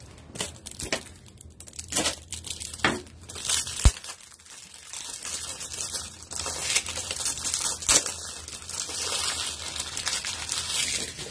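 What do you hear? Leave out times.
Foil trading-card booster-pack wrapper crinkling and tearing as it is opened.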